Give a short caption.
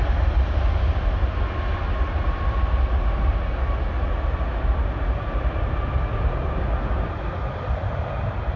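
Airbus A380's four jet engines at takeoff thrust, a deep steady rumble with a faint whine, slowly fading as the jet rolls away down the runway.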